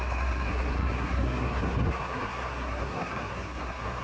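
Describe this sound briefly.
John Deere 4010 tractor's six-cylinder engine running steadily as the tractor is driven and its front loader bucket is raised.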